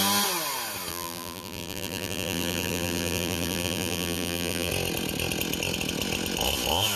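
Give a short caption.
Brand-new Stihl Farm Boss 271 chainsaw's two-stroke engine running after its first start, the throttle blipped several times so it revs up and drops back.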